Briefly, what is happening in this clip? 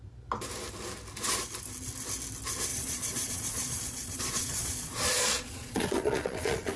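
Dry rice and mixed grains poured into a Cuckoo rice cooker's inner pot, a hissing rattle of grains landing.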